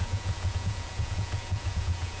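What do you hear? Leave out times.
Computer keyboard typing, the keystrokes coming through as quick, irregular dull thumps over a steady low hum.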